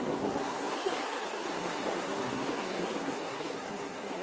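Sea surf washing onto the beach: a steady rushing of breaking waves, with a brief dropout just before the end.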